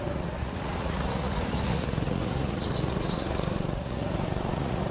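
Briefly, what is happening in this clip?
Go-kart engines running at speed around an indoor track, their pitch rising and falling as the karts accelerate out of corners and ease off into them, with a steady low rumble underneath.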